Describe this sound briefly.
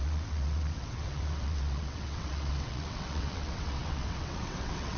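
Outdoor roadside ambience with a steady low rumble, and a vehicle passing by.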